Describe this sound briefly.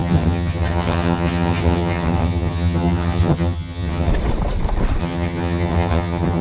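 Hardtail mountain bike descending a rough trail at speed: the tyres and frame clatter over the ground in a steady run of knocks and rattles. Heavy wind buffets the camera microphone.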